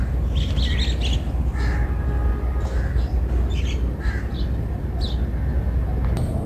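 Birds chirping and calling in short, scattered chirps, over a steady low rumble.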